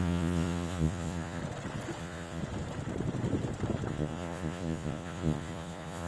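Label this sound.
motorcycle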